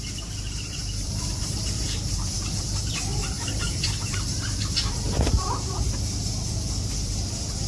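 Birds calling in an aviary: scattered short chirps over a steady high hiss, with a louder, lower call about five seconds in.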